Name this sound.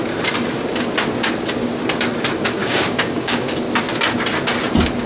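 juggling balls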